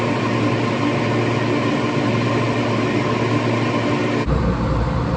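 Steady background hum with hiss, like a fan or appliance running in a small room. The lowest part of the hum changes about four and a half seconds in.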